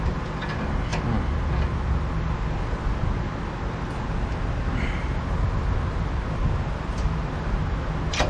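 Steady low mechanical rumble with a few light metal clicks as large pliers grip and twist at a sway bar link nut.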